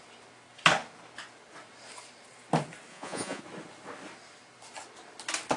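Sheathed knives being set down on a wooden coffee table and handled: a sharp knock about a second in, another near three seconds, and a quick run of knocks near the end, with lighter handling clatter between.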